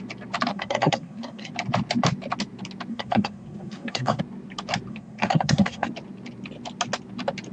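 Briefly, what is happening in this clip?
Light typing on a computer keyboard, in quick bunches of key clicks with short pauses between them.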